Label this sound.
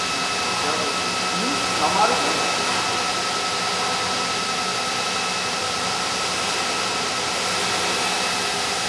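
machinery hum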